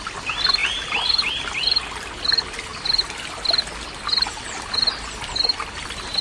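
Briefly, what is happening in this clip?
Wild birds singing over a steady rush of running water.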